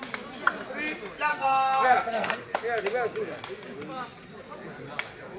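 Voices of players and spectators calling out at an outdoor sepak takraw court, including two long drawn-out shouts, with a few sharp single claps or knocks in between.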